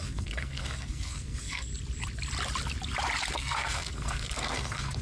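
Hands groping and scooping through shallow muddy water, with small splashes and trickles that grow busier about three seconds in.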